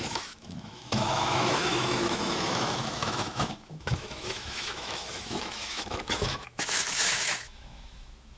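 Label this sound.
cardboard box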